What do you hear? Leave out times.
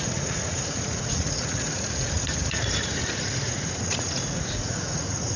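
Crickets chirping in a steady, high, rapidly pulsing trill.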